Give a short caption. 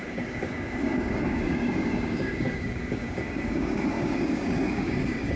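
A train rolling past on the track, its wheels clattering over rail joints.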